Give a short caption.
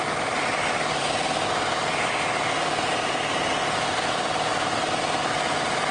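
Piper Arrow's piston engine and propeller droning steadily as heard inside the cockpit in flight, with a steady rush of air noise.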